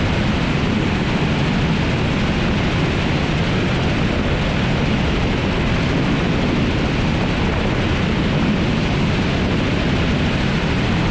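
Robinson R44 helicopter in cruise flight: steady rotor and engine noise.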